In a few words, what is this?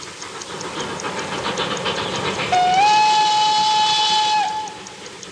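steam locomotive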